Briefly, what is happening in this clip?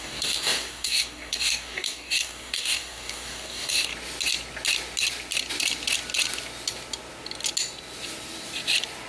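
Arracacha (batata baroa) being peeled with a metal blade.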